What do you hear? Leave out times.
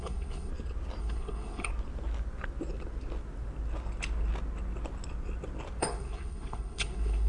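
Close-miked eating: crisp crunching bites and chewing of raw vegetables, with a few crunches much louder than the rest, over a steady low hum.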